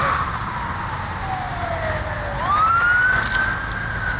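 Emergency-vehicle siren wailing: a slow falling sweep, a quick rise about two and a half seconds in, then falling slowly again.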